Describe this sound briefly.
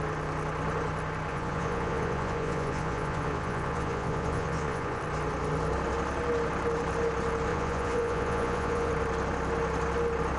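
Torpedo TD 55 tractor's air-cooled diesel engine running steadily under load while driving in four-wheel drive through deep wet snow.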